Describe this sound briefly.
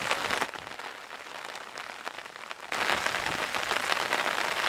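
Heavy rain falling, a steady dense hiss.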